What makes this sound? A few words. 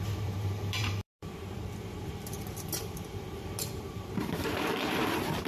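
pasta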